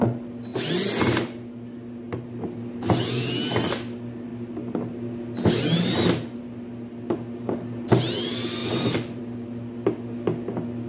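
A DeWalt cordless drill/driver backs screws out of a plastic radome cap in four short runs. Each run rises in pitch as the motor spins up and falls as it stops, with quieter gaps between them as the driver is moved from screw to screw.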